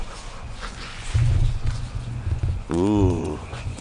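Footsteps walking on pavement over a low rumble on the microphone, with a short wavering voice sound a little after two and a half seconds in.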